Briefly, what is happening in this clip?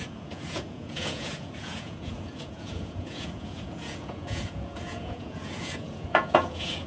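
A plasterer's hand trowel rubbing and scraping over fresh cement plaster on a ceiling as it is smoothed in the finishing stage, with scattered sharp clicks and knocks of the tool.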